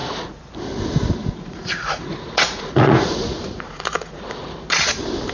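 Blue painter's tape being pulled off the roll and torn into strips: a few short rips and crackles, with sharp little clicks as the strips are handled against a plastic box. The loudest rip comes about two and a half seconds in, another near the end.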